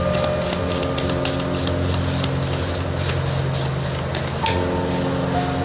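A deck of tarot cards being shuffled by hand: a quick, steady run of soft card flicks and clicks, with one sharper click near the end.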